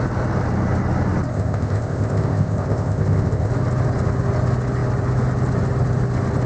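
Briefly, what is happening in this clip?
John Deere 330 combine harvester running steadily under load while harvesting oats, its engine and threshing machinery making a continuous loud hum with steady tones.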